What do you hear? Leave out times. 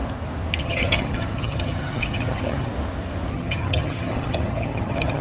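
A socket tool clinks and ticks against the bolt and steel bracket of an old engine mount as the bolt is worked loose, in scattered short metallic clicks, over a steady low hum.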